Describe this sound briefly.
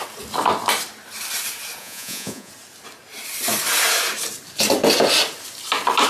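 Plastic bucket and jugs of soap batter being set down and slid about on a stainless steel worktop.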